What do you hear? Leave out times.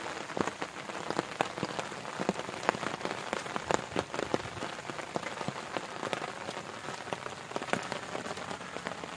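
Steady rain falling, with many sharp drop taps scattered through it.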